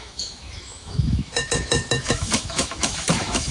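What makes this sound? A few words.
rooster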